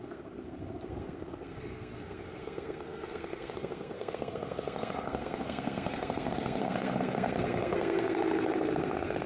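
Small engine of a radio-controlled model airplane buzzing as the plane flies closer, growing louder to a peak about eight and a half seconds in, where its pitch drops as it passes.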